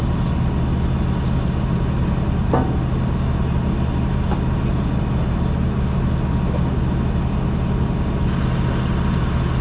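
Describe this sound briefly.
Large diesel farm machine engine running steadily.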